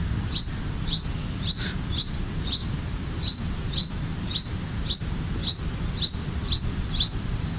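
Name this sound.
bird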